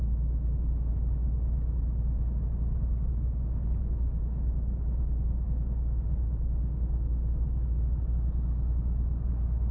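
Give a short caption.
Scania R450 truck's 13-litre inline-six diesel droning steadily at motorway cruising speed, with tyre and road rumble, heard from inside the cab.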